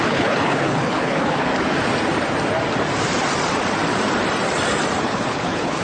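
Steady city street noise of traffic, with cars passing close by.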